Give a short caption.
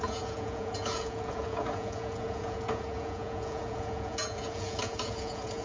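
Cooking utensils scraping and clinking against dishes or a pan.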